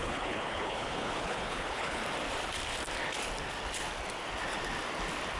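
Wind buffeting a bike-mounted camera's microphone over the steady rolling noise of a drop-bar bicycle's narrow tyres on a track of dried seaweed, sand and gravel. A few sharp clicks come about two and a half to three and a half seconds in.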